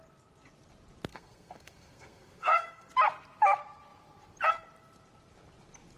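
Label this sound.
beagle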